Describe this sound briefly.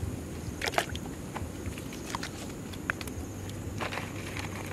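Ingredients (lemongrass stalks, garlic cloves, lime leaves, red chilies) being dropped into a pot of water.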